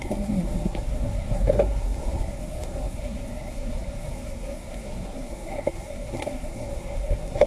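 Underwater ambience picked up by a camera below the surface: a low, muffled rumble of moving water with a steady hum, broken by a few scattered sharp clicks.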